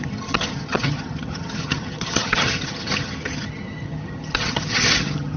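Dry leaf litter and plant stems crackling and rustling, with a handful of sharp snaps, as wild arum (kharkol) plants are handled and picked by hand. A short burst of rustling comes about four and a half seconds in.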